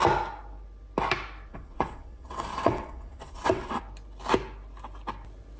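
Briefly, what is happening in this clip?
Chef's knife chopping strawberries on a wooden cutting board: irregular knocks of the blade through the fruit onto the wood.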